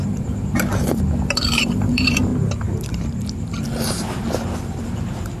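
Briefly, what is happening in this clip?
A metal fork clinking and scraping against a plate a few times.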